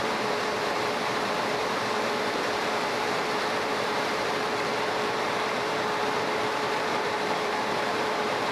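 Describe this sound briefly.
Laser cutter running while it engraves a tile: an even fan-like hiss with a constant hum underneath, unchanging throughout.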